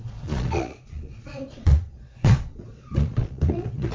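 A toy basketball bouncing hard twice, two sharp thuds a little over half a second apart.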